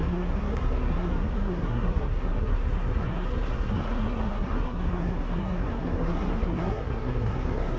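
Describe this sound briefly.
Steady rumble of a motor vehicle on the road.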